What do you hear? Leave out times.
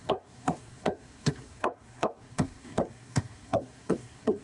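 Meat cleaver chopping raw veal on a wooden cutting board. A few scattered strikes come first.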